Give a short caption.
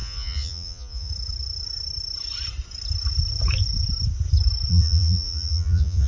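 Wind buffeting the microphone in low gusts, over a rapid, even high pulsing of insects.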